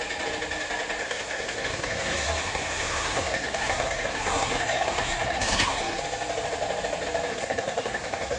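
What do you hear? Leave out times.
Workshop noise.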